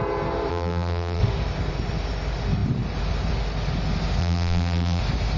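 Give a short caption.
Norfolk Southern diesel locomotive leading a unit coal train.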